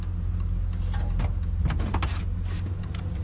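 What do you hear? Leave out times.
Chevrolet Silverado pickup idling with a steady low hum, heard from inside the cab.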